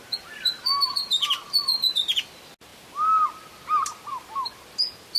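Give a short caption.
Osprey calling.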